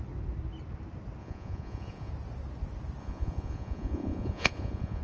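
A golf iron strikes a ball off a driving-range mat: one sharp crack of impact nearly four and a half seconds in, over a steady low rumble of background noise.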